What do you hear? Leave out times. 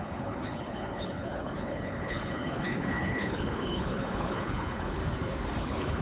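A passing rail train: a steady rumble.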